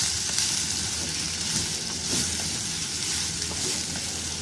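Chopped onions, garlic and green chili sizzling in hot oil in a clay pot as a spatula stirs them, a steady frying hiss during light sautéing of the onions.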